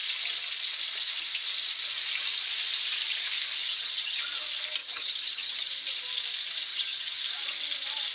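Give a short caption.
Flour-dusted milkfish pieces sizzling steadily as they fry in hot oil in an aluminium wok.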